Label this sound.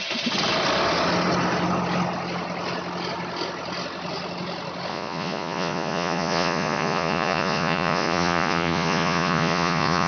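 diesel engine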